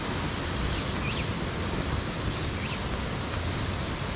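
Steady rushing outdoor background noise with wind rumbling on the microphone, and a few faint, short, high chirps about every second and a half.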